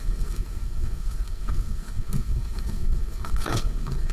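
Flat screwdriver scraping and picking at crumbled shock-mount foam in a pocket of the demolition hammer's metal housing: light scratching with scattered small clicks, growing busier and sharper near the end as pieces break loose.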